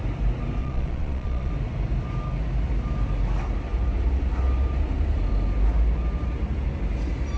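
Heavy truck engines running in a steady low rumble while a tow truck works to pull a stuck cargo truck free. Over it, a reversing alarm sounds short high beeps about every half second.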